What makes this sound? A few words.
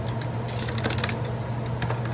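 computer keyboard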